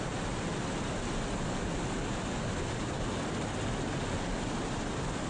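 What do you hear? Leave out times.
River whitewater rushing over rock shoals close to the microphone, a loud steady rush.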